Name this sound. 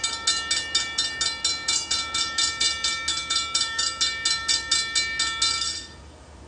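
train horn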